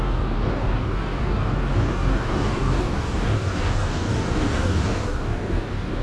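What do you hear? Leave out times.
Steady rumble of a bus engine and road noise, with wind buffeting a microphone held out of the bus window.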